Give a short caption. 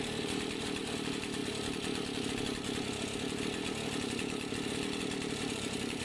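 Maruyama 26cc two-stroke brush-cutter engine (34 mm bore) running after an easy-start recoil pull.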